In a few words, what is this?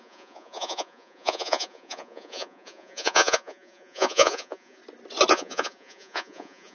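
cordless drill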